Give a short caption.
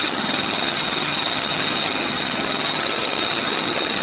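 V-22 Osprey tiltrotor running on deck with its proprotors turning: a steady heavy rotor noise topped by a high, even turbine whine.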